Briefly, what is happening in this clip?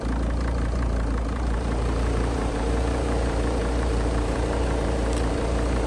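Mercedes T1N Sprinter diesel engine idling steadily with its A/C compressor engaged.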